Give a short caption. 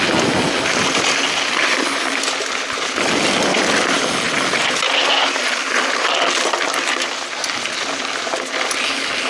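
Mountain bike rolling over a dirt and gravel trail.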